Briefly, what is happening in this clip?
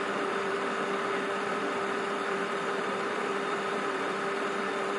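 Steady machine-like hum with an even hiss, unchanging throughout, with no calls from the perched hawk.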